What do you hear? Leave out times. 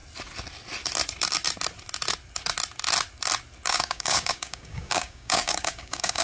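Velcro hook-and-loop fastener being peeled apart slowly: a close, crisp crackle of many small ticks in quick runs, with short pauses between runs.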